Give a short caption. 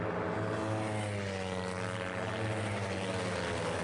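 Kawasaki Ninja 300 race bikes passing at speed, their parallel-twin engines at high revs. The sound is loud throughout, and the pitch drops sharply as each group goes by, several times over.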